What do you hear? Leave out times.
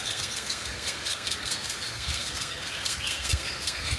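Birds chirping faintly in the background.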